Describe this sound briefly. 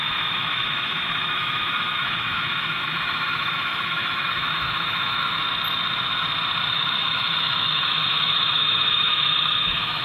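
HO scale model passenger train running on its track: a steady whirring hiss from wheels and motor that grows louder as the diesel nears.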